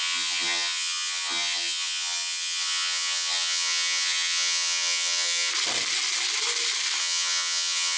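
Chopped onions sizzling in hot oil in a deep pot, a steady frying hiss that starts suddenly just after the opening.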